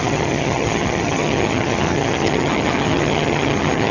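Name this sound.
rushing water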